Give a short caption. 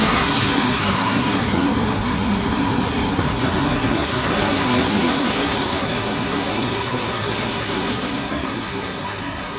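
Heavy farm machinery engines running as a forage harvester and a tractor pulling a silage trailer go past during maize silage harvest, a steady loud drone with engine tones that shift slightly in pitch.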